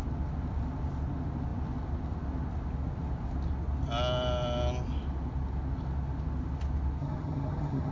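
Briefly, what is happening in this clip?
Steady low road and engine rumble inside a car's cabin while cruising at about 44 mph.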